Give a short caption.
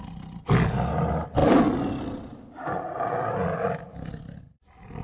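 White tiger roaring and snarling in a string of loud, rough calls with short gaps between them.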